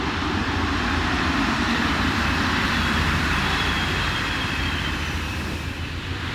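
Paris Métro MP73 rubber-tyred train pulling into the platform and running past at close range, a steady rumbling noise that swells as the cars go by. A faint high whine comes in about a third of the way through and fades out again.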